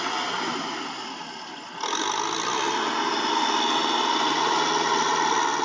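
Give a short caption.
Kubota M6040SU tractor's four-cylinder diesel engine running under load as the tractor pushes mud with its front blade.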